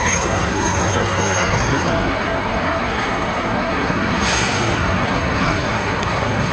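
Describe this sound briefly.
Steady city street traffic noise from passing vehicles.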